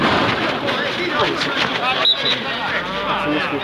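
Men shouting to each other during a football match, one calling a name about halfway through, with several sharp knocks and a short high tone a little past halfway.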